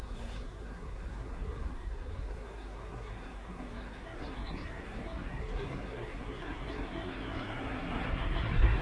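Low rumble of a distant train approaching along an electrified main line, growing slowly louder towards the end.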